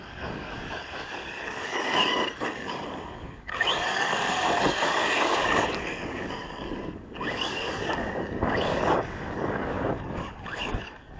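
Losi Lasernut U4 radio-controlled truck's electric motor whining as it revs up and down in repeated rising and falling glides, with the rasp of tyres on loose dirt.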